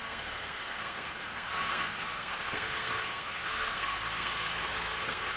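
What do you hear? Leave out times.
Sawmill saw running with a steady high whine while it saws a large acacia log on the carriage; slightly quieter for a while mid-way.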